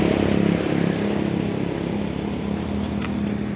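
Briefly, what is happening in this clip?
Motor vehicles passing on a road one after another, over a steady engine hum. Three passes each build up and fade away.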